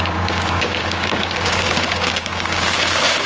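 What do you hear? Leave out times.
Poplar tree falling.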